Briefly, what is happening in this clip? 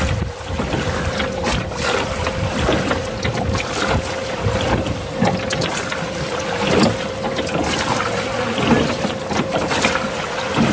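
Wind buffeting the microphone over water noise from a rowing boat on the river, with a steady hum underneath.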